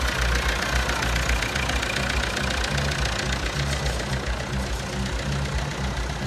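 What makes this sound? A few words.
tractor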